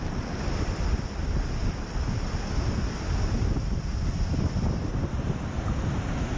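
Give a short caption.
Tall waterfall pouring down a rock face onto the rocks below: a steady, loud rush of falling water.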